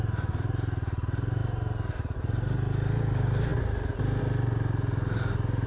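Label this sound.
motorcycle engine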